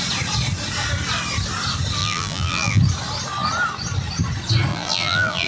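Small birds chirping and calling: many short notes, several sliding down in pitch, and a couple of warbling whistles. Irregular dull low bumps sound underneath, the strongest about halfway through.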